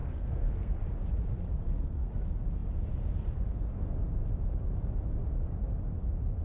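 A loud, steady deep rumble, like a roar, with no distinct bangs.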